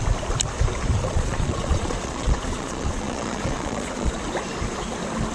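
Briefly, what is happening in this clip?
Shallow river running over stones in riffles: a steady rush of water with faint regular ticks.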